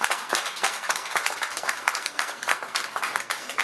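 An audience applauding, with many hands clapping.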